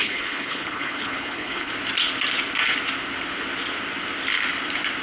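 A few short crinkling rustles of a clear plastic oven bag being handled, over a faint steady hum.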